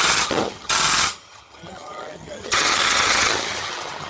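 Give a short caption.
Full-automatic gunfire from machine guns and submachine guns.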